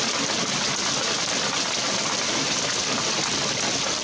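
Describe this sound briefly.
Light rain falling steadily in pine woods: an even hiss of countless small drops ticking on pine needles, branches and the needle-covered forest floor.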